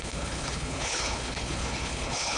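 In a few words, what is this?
breathing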